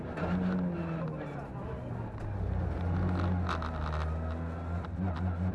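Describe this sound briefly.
Rally car engine heard from inside the cabin, driven hard at high revs. The pitch keeps dropping sharply and climbing back as the driver shifts gear and lifts.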